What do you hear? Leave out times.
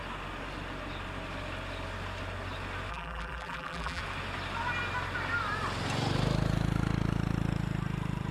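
Small crawler bulldozer's diesel engine running steadily as it pushes and spreads soil.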